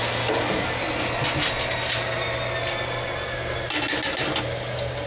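Chicken sizzling on the grates of a Masterbuilt Gravity Series 560 charcoal smoker over a low steady hum, with a few light metal clinks from tongs and a metal sauce bowl and brush, a quick run of them about four seconds in.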